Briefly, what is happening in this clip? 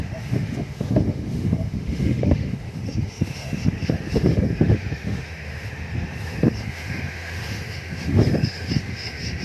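Wind buffeting a phone microphone in gusts, an uneven low rumble that rises and falls.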